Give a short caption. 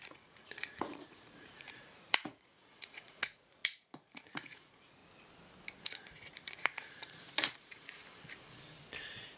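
Plastic camcorder casing being forced apart by hand: scattered clicks, scrapes and small cracks of plastic.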